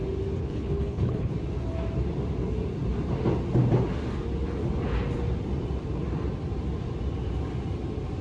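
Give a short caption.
Alstom Movia R151 metro train heard from inside the car: a steady low rumble of the train running on the track.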